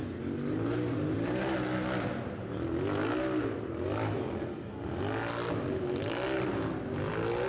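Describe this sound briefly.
Off-road buggy's engine revving hard and unevenly, its pitch climbing and dropping again and again as it powers up a steep rocky hill climb.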